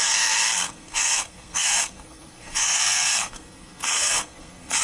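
Small battery-powered electric motor and gears in a model Lancaster bomber's engine nacelle whirring, stopping and starting four times in short bursts, then spinning back up with a steady, slightly rising whine about four and a half seconds in. It stalls when the nacelle halves are squeezed together, which the builder puts down to the supercharger part binding on the drive.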